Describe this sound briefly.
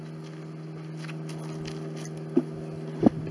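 Handling noise from a wooden box of coop bedding being carried and set down at a compost bin: scattered light knocks over a steady low hum.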